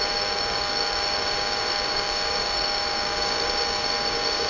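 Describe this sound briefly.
Steady electrical hiss and hum with a few fixed high-pitched tones on a light aircraft's intercom and radio audio feed.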